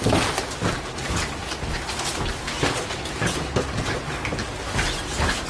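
Rustling, footsteps and small knocks of a person coming in through a house's front door, with a sharper knock about five seconds in.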